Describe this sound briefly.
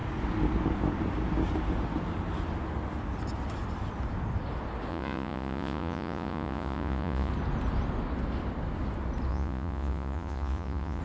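A motor vehicle's engine accelerating.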